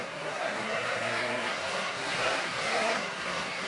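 A motor engine running with a steady drone that shifts pitch around the middle: outdoor machinery noise from the neighbourhood lawn mowing and construction.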